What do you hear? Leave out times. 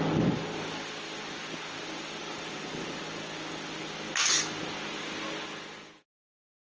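Pneumatic nail gun firing nails through barn-wood siding into the studs.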